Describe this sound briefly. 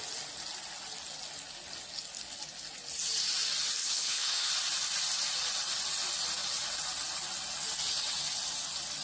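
Wheat-flour malpua batter frying in hot oil in a pan.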